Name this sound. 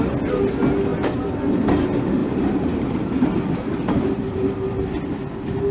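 train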